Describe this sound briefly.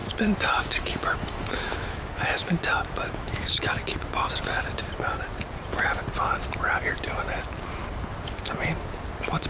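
Men whispering in short, hushed exchanges, with scattered light crackles and snaps of footsteps on dry twigs on the forest floor.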